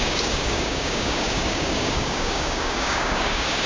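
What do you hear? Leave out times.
Sea waves breaking and washing up a pebble beach.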